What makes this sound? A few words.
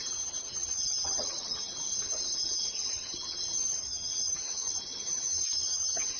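insects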